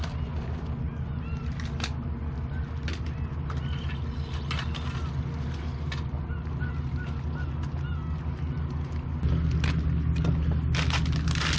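A steady low motor hum that gets louder about nine and a half seconds in, with faint chirping calls, clicks of gear being handled, and a burst of rustling near the end.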